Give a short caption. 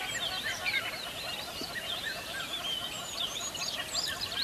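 A dense chorus of many birds calling and singing at once: short chirps, whistles and quick repeated notes overlapping without a break.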